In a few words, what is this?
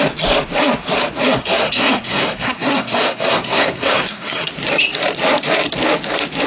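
hand saw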